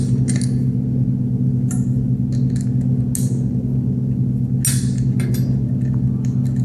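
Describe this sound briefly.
Scattered small metallic clicks and taps of an Allen key and screws being worked on the metal housing of an explosion-proof light fitting.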